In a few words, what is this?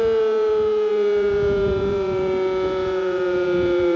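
warning siren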